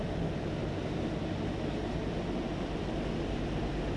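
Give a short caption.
Four Wright R-1820 Cyclone nine-cylinder radial engines of a B-17 bomber in flight, a steady drone with several low tones heard from inside the bare metal fuselage.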